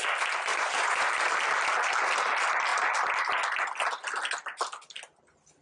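Audience applauding, dense clapping that thins and dies away about four and a half seconds in.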